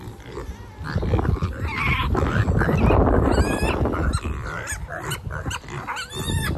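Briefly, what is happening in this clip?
Several kunekune piglets grunting close to the microphone, with occasional higher squealing calls, amid rustling as they move about.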